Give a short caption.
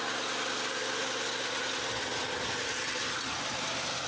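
Small petrol engine of a walk-behind fodder reaper running steadily under load as its cutter bar mows through dry jhinjhua grass.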